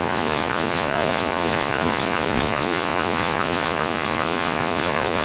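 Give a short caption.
Bobst Ambition folder-gluer running: a steady mechanical clatter of its belts and rollers, with fine repeated ticks over a constant hiss.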